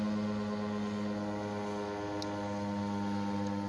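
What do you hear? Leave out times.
Federal Signal STH-10A outdoor warning siren sounding a steady, sustained tone rich in overtones, swelling and fading slightly in loudness.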